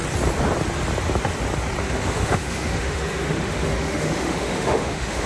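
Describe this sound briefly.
Wind buffeting the microphone of a motorcycle under way, over the motorcycle's engine and road noise.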